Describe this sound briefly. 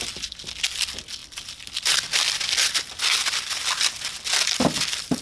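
Black plastic wrapping being torn and pulled off a metal bar by hand, crinkling irregularly.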